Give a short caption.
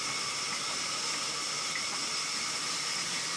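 Belt-driven vertical band saw running steadily while ripping a wooden plank, a loud continuous mechanical noise with a high-pitched whine.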